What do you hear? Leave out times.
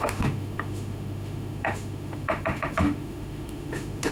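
Balloon whisk beating runny cake batter in a plastic bowl.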